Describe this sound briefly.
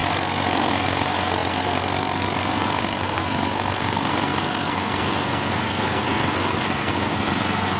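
Several antique farm tractors, including two-cylinder John Deeres, and small garden tractors running at low speed as they pass one after another, their engines overlapping in a steady mix.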